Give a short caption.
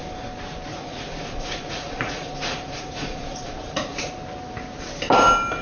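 Kitchen knife scraping and sawing through a partly frozen beef roast on a plastic cutting board, in soft, uneven strokes.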